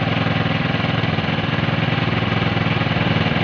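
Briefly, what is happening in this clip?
A small engine running steadily at an even speed, making a constant hum.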